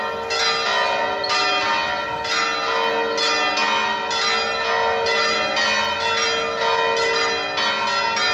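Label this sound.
church bells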